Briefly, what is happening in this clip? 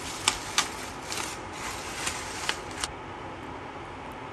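Plastic bubble wrap crinkling and rustling as it is handled and pulled off a packed obstacle, with several sharp crackles.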